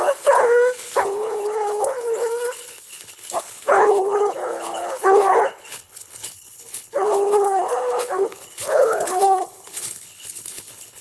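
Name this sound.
hounds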